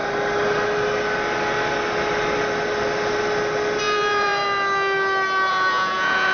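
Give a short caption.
Table-mounted wood router running at speed with a steady high whine, rounding over the edges of wooden braces.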